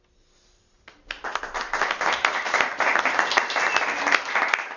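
Audience applauding, breaking out suddenly about a second in after a hush and easing off near the end.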